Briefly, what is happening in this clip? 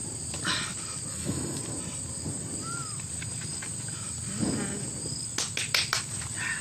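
Insects buzzing steadily at two high pitches.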